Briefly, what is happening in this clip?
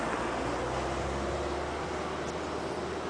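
Road traffic passing nearby: a steady rush of tyre and engine noise.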